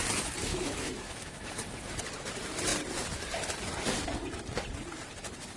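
Doves cooing: soft, low calls repeated several times.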